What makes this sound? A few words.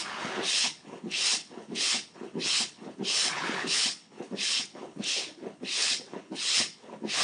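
foot pump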